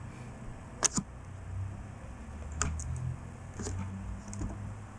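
A few sharp clicks of a computer mouse and keyboard keys while a document is being edited, some in quick pairs, over a low steady hum.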